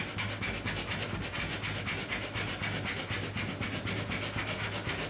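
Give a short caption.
A person's limbs rubbing and shuffling rapidly against fabric bedding in involuntary, self-driven movements.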